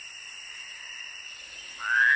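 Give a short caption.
Frog croaking over a steady background of night insects.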